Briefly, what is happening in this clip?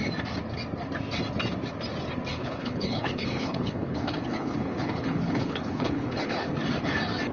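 Hyundai Robex 305LC excavator's diesel engine running steadily as it travels on its steel tracks.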